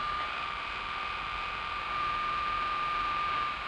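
Electrical laboratory apparatus giving a single steady high-pitched tone over a hiss.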